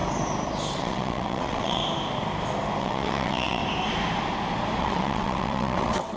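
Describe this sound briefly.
Go-kart engines running steadily as karts pull out of the pit lane and drive round an indoor track, with a few short knocks on top.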